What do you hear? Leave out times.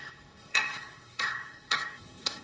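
Metal tongs clinking against a wire-mesh skimmer and a steel wok, about six sharp ringing strikes, over the steady sizzle of deep-frying oil.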